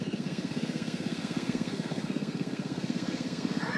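Domestic cat purring steadily, a fast, even low rumble. Faint high chirps come in small groups, and a short rising call sounds near the end.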